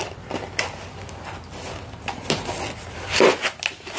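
Packaging being handled and opened around a sealed mug: scattered small clicks and crackles, with one sharp knock about three and a half seconds in and a couple of lighter ticks just after.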